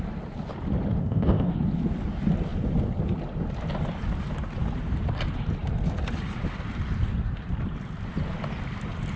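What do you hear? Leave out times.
Wind buffeting the microphone: a low rumble that swells and dips in gusts.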